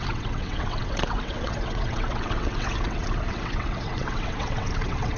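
Lake water lapping and trickling against the hull of an aluminum bass boat, over a low rumble with a faint steady hum. A sharp click about a second in.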